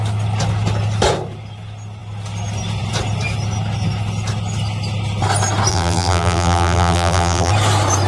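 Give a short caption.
A dump truck's diesel engine running as it tips soil from its raised bed.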